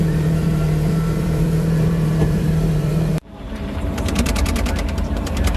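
Polaris Ranger XP 1000 side-by-side's twin-cylinder engine running at a steady speed while towing a drag mat over a gravel road, cut off abruptly about three and a half seconds in. A low, uneven rumble with a quick run of clicks follows.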